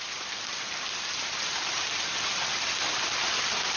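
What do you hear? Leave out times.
Steady rain falling, fading in from silence and growing steadily louder, with a few sharper drop taps in it.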